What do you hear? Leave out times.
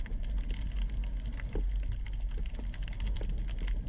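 Water sloshing and gurgling around an action-camera housing at the sea surface: a steady low rumble with scattered small clicks.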